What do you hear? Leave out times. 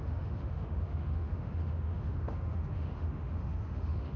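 Low wind rumble on the microphone throughout.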